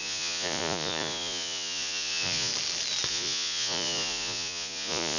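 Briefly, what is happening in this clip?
Aerial fireworks and firecrackers going off in a continuous dense crackle.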